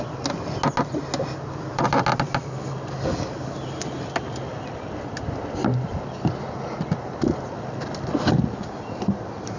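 A scatter of light knocks and clicks, with a quick rattling clatter about two seconds in: the wooden lid of a top-bar beehive being closed and its metal hook latch handled.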